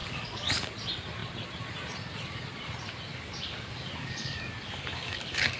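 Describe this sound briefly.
Outdoor ambience with small birds chirping now and then, short high calls scattered through, over a steady low background noise, with a few faint clicks and rustles.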